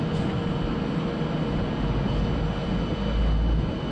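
Modern Circumvesuviana ETR 211 electric train standing at the platform, its onboard equipment giving a steady hum with a faint high whine. A low rumble swells about two seconds in and fades again about a second later.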